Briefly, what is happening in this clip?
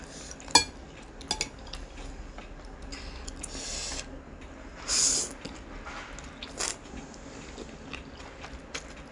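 A person eating spicy instant noodles: slurping noodles and chewing, with scattered light clicks of chopsticks against the plate.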